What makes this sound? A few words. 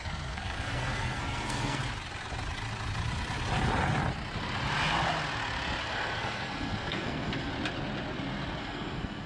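SUV engine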